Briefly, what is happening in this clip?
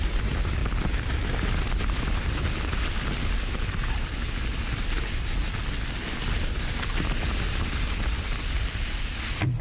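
Wind rumbling on the camera microphone and a Canyon Lux Trail full-suspension mountain bike's tyres rolling over dry fallen leaves on a forest trail, as a steady loud rush.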